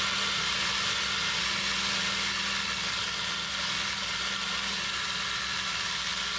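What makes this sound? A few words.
angle grinder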